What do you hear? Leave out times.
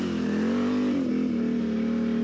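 2017 Can-Am Renegade XMR 1000's V-twin engine through aftermarket RJWC dual exhausts, ridden hard with the throttle worked on and off.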